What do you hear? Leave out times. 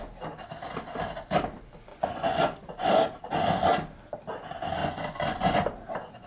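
Hand carving of a wooden boat hull.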